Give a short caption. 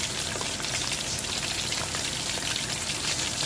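Upo and misua soup boiling hard in a frying pan, a steady bubbling crackle of many small pops.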